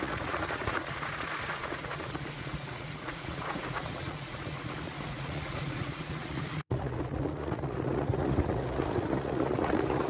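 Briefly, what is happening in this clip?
Motorboat under way at speed: a steady engine drone under the rush of water along the hull and wind buffeting the microphone.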